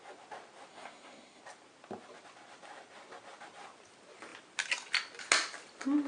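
Fingertips rubbing metallic rub-on paint onto a paper-collaged canvas: soft, irregular scuffing strokes. Near the end come a few louder scrapes and a sharp click.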